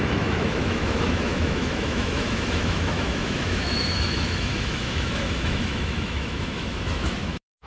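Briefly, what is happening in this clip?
Trains at a railway station.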